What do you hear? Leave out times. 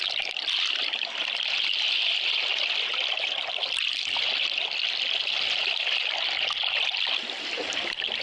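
Water noise heard underwater: a steady hiss with scattered clicks.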